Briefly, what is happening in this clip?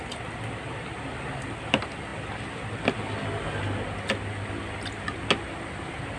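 Sharp, scattered clicks and taps of a fork against a foam takeout container while eating, about half a dozen over a steady background hum.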